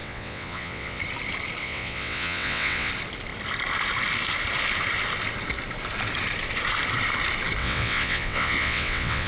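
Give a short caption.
Sea kayak on choppy water.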